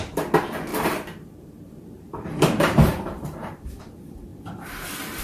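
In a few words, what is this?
dishes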